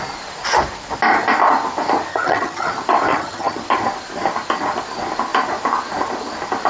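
Phillips screwdriver turning a screw into a patio heater's thin sheet-metal housing: irregular small metallic clicks and scraping, with a couple of sharper clanks in the first second or so.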